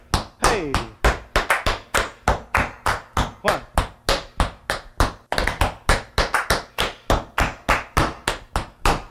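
Metal taps on tap shoes striking a wooden floor in a steady run of crisp taps, about four or five a second: tap rudiments drilled as a warm-up.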